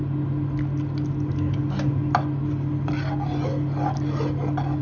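A plastic spoon stirring and scraping through simmering beef pares in a nonstick pot as the cornstarch-thickened sauce cooks, with light scattered clicks and one sharp knock about two and a half seconds in. A steady low hum runs underneath.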